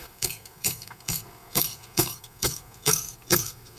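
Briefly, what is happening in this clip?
A hammer tapping a spile into a drilled maple trunk.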